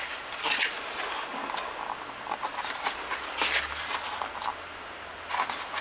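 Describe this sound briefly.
Semi-gloss photobook pages being turned by hand: faint paper rustling and light flicks, with a couple of sharper page snaps.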